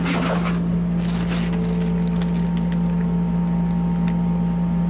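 Zip-lock plastic bag of drain-snake cutter heads crinkling and rustling as it is handled: a burst of rustling about half a second in, then light crinkles and clicks, over a steady low hum.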